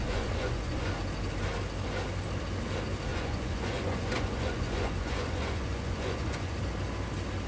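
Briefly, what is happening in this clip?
A vehicle engine idling steadily while it charges a flat truck battery through jumper cables. Faint irregular ticking and rattling comes and goes over it.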